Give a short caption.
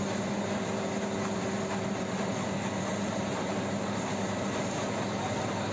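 Oil drilling rig machinery running steadily during a pipe pull-out: a loud mechanical drone with a steady low hum, broken by a few sharp metal clanks from the pipe handling.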